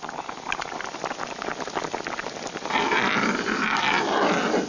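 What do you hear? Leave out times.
Pot of fish soup bubbling as tofu cubes are slid in.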